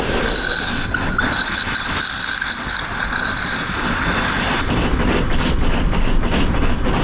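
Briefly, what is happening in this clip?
The Coffee Pot steam railcar (Steam Motor Coach No.1) working uphill, its exhaust beating rapidly and its wheels running over the rail joints.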